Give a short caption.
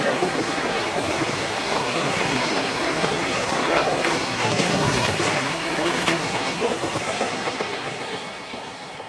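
EF210 electric locomotive and its container wagons passing close by: a loud, steady rumble of steel wheels on rail with scattered sharp clacks.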